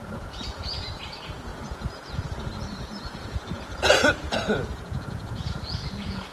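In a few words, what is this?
cough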